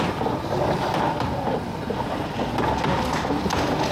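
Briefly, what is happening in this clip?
The retractable hose reel of a Giraffe Tools Grandfalls pressure washer is winding its hose back in. There is a steady run of irregular clicks and rattles as the hose feeds through the guide sliding along its bar.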